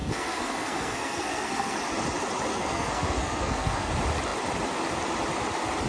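Shallow stream running fast over rocks and stones: a steady rush of water that comes in just after the start.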